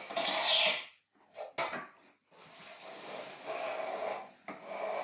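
Metal bench plane cutting across the edges of a pine carcass, knocking down the high corners of stepped joints. Several separate strokes, each a short shaving sound, with brief pauses between them.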